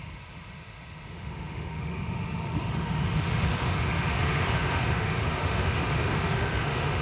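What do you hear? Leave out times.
Blue Angels F/A-18 Super Hornets' jet engines running on the ramp.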